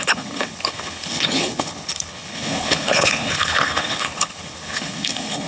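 A spoon scooping thick, wet seasoned cockle sauce out of a plastic jar and dropping it onto cooked rice: soft squelches with scattered light clicks, close-miked.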